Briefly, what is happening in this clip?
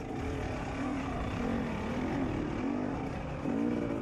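KTM 250 XC-W two-stroke dirt bike engine worked on and off the throttle, its note constantly rising and falling.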